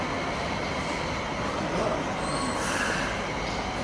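Hong Kong Light Rail Phase IV light rail vehicle running past on the track, with a brief high-pitched squeal of steel wheels on the rail about two to two and a half seconds in.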